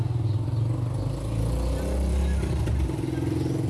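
A motor vehicle engine running with a low hum that swells about two seconds in and then eases.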